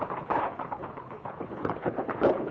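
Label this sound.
horse hooves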